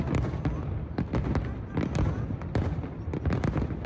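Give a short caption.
Aerial fireworks display: shell after shell bursting in a rapid, dense run of sharp bangs that overlap one another.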